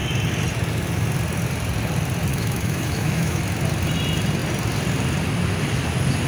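Steady low rumble with a hiss of outdoor background noise, with no distinct events standing out.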